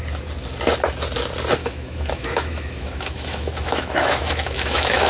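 Cardboard Lego set box being worked open by its top flaps: scattered light clicks and taps, then a rustling scrape building near the end, over a low steady hum.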